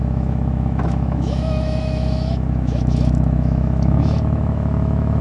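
BMW M4 Convertible's retractable-hardtop mechanism lifting the folded roof panels in the trunk, over a steady low mechanical rumble, with a brief hiss about one and a half seconds in.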